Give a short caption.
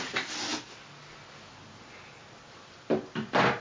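A cardboard speaker box being opened by hand: irregular scraping and rustling of the flaps and packing, broken by a series of sharp knocks and clicks.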